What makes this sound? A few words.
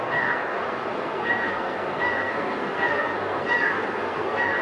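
bird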